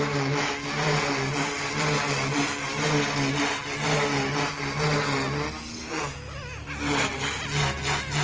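Goosky S2 electric RC helicopter in flight, its rotor and motor making a steady, pulsing whir with the motor on a flat 65% throttle setting. The sound fades briefly about five and a half seconds in and comes back.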